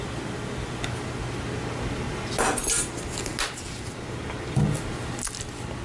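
A metal measuring spoon and a small vanilla extract bottle clinking and tapping as vanilla is measured out and the bottle is set down on the table: a handful of sharp clinks starting about two seconds in.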